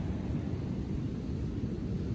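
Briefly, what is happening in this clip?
Heavy ocean surf after a storm: waves breaking and washing up a sandy beach, heard as a steady low rumble that barely rises or falls.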